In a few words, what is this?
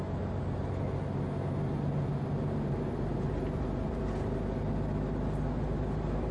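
truck engine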